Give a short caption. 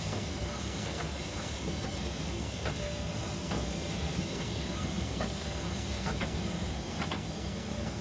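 Southern Railway 4501's steam whistle, blown in several blasts.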